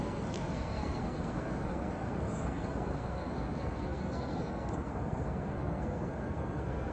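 Steady low outdoor background rumble with no distinct source, and a few faint high bird chirps in the first half.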